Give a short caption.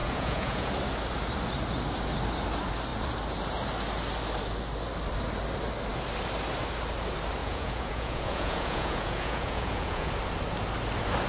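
Small sea waves washing against a seawall and rocky shore, mixed with steady wind rumbling on the microphone.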